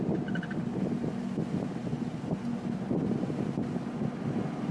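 Inside a car being driven at speed around a track: the engine runs steadily under tyre and wind noise, with short knocks and rattles scattered through.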